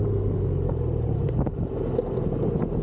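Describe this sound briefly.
Touring motorcycle engine running under way with wind rushing over the microphone.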